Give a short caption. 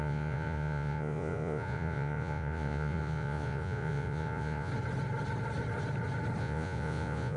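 Royal Enfield Interceptor 650's parallel-twin engine running steadily, its low engine note joined by a few steady higher tones.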